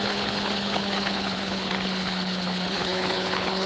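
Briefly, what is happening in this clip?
Sport motorcycle engine pulling steadily at road speed.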